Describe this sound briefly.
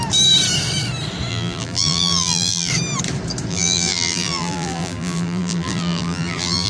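Kittens mewing over and over, high-pitched cries that bend up and down in pitch, often several in quick succession.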